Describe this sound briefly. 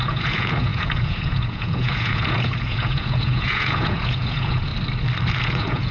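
Racing kayaks paddled hard through choppy water.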